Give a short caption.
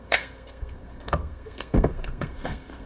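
A deck of tarot cards being shuffled by hand: a few sharp card snaps and slaps.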